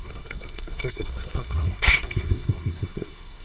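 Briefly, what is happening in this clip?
Underwater water movement and bubbling as a diving camera moves.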